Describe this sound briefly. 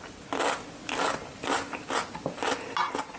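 Close-miked chewing of a mouthful of food.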